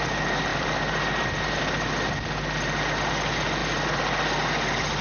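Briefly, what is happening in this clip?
Mi-8-type transport helicopters running on the ground.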